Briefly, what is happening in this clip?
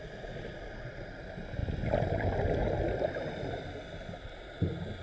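Scuba regulator exhaust bubbles heard underwater.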